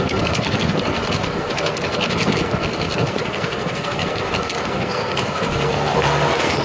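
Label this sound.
sandpaper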